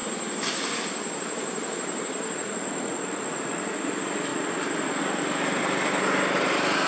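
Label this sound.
aircraft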